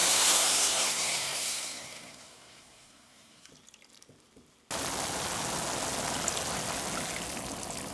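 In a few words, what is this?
cooking pan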